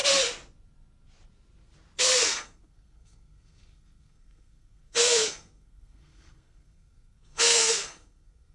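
Four sharp, forceful breaths from a martial artist, evenly spaced a few seconds apart, each with a brief voiced note: the explosive combat breathing used with Emei Paida Gong's conditioning movements.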